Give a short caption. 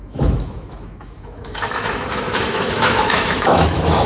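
Workshop gear being moved across a concrete floor, an oil drain pan and a mechanic's creeper.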